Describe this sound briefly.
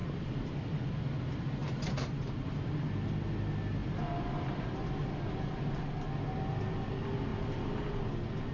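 Kubota M7060 tractor's diesel engine running steadily, with a fainter whine that drifts up and down in pitch and a couple of faint clicks.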